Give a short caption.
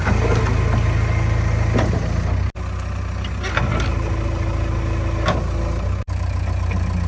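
JCB 3DX backhoe loader's diesel engine running with a steady low drone.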